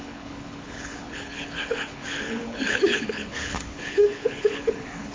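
Pit bull puppy giving short, whiny yips and yowls from its crate, with four in quick succession about three and a half seconds in, over a steady low hum.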